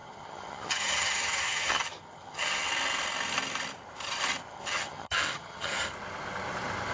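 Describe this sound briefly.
Hand-held turning chisel cutting into a wooden blank spinning on a lathe: a hissing, scraping rasp of wood being shaved, in long passes broken by many short gaps.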